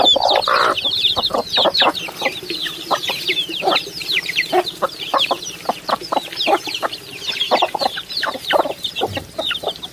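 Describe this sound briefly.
Chickens clucking.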